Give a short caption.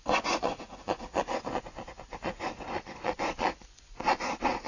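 Pencil scratching on paper in quick, irregular sketching strokes.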